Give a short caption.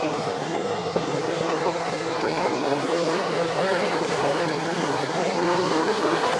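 Several race car engines running hard together on track, their pitch rising and falling as they lap.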